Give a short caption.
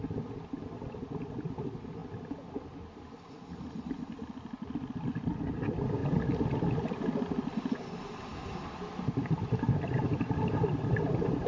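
Scuba diver breathing through a regulator underwater.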